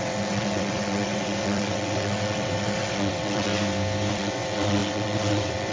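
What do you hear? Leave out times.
A 2000 PSI electric pressure washer running steadily, its motor and pump humming under the hiss of the water jet on wooden fence boards.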